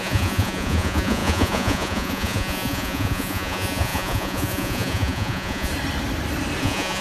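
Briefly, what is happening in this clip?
Diesel freight locomotives approach and pass.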